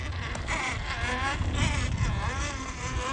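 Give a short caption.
Scale RC rock crawler's brushless motor and geared drivetrain whining.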